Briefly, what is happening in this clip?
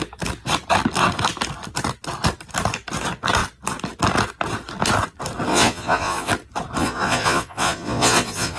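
Scissors cutting through a paper bag.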